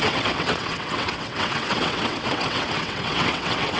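Zip-top plastic bag crinkling as oiled, diced raw butternut squash cubes are shaken and tumbled inside it: a steady, dense crackle of plastic with many small knocks from the pieces.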